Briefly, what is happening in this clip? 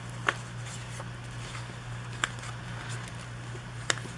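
A few short, sharp clicks and taps of stickers and paper being handled and pressed down on a planner at a desk, over a steady low hum.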